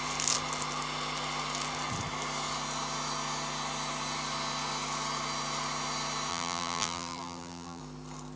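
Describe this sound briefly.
Electric heat gun, just repaired with its broken heating-element wire rejoined, running and blowing hot air. It works again.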